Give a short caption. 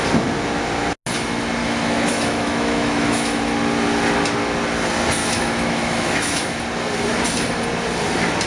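TYM1050Y hot foil stamping and die-cutting press running in production.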